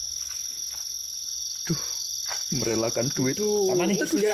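Crickets chirping in a steady high chorus. People's voices join about two and a half seconds in.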